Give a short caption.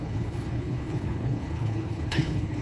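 Steady low rumble of outdoor background noise.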